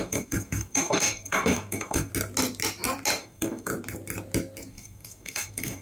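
Metal fork stirring mayonnaise sauce in a bowl, clinking against the bowl's side in quick repeated clicks, about four a second, with a short pause about four and a half seconds in.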